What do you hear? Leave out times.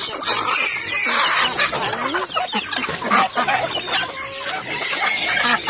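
A mixed backyard flock of chickens clucking, with calls coming irregularly, on and off.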